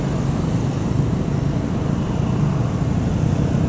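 Steady low rumble of a motorcycle on the move, heard from the rider's helmet: the Yamaha Vega's small four-stroke engine running at cruising pace, mixed with wind on the microphone.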